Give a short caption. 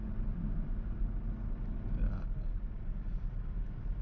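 Steady low rumble of a car heard from inside its cabin.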